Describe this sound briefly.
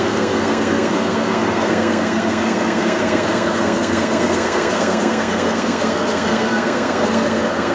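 1997 Ficep 1221B CNC drilling line running, its vertical spindle drilling a hole through a steel I-beam flange: a steady machine drone with a low, even hum.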